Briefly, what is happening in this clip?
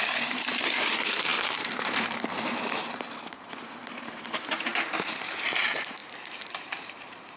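Mountain bike tyres rolling over a dirt forest trail, with a rough rushing noise full of small clicks and rattles.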